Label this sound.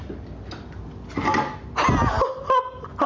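voice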